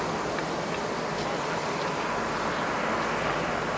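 Steady outdoor background noise, an even hiss with a few faint ticks.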